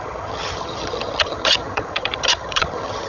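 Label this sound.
rifle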